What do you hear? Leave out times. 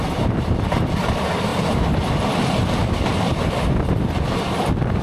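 Passenger express train running fast, its wheels and coaches rumbling loudly on the track, with wind buffeting the microphone.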